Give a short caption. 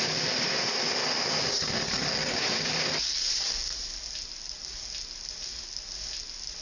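Handheld kitchen blowtorch flame hissing steadily while caramelizing the sugar topping on a custard.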